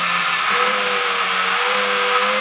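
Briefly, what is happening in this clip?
Handheld electric angle grinder running with a steady whine while grinding on the metal of a Kawasaki KLX150's suspension linkage.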